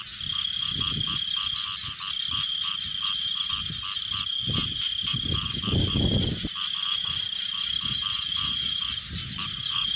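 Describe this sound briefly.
A steady chorus of frogs calling in rapid pulses.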